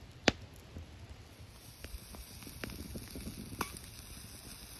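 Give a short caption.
Cheddarwurst sausages sizzling on a grill grate over hot coals, with scattered sharp pops and crackles.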